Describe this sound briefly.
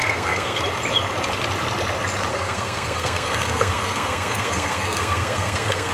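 Steady rushing, bubbling water noise, typical of a flowing stream.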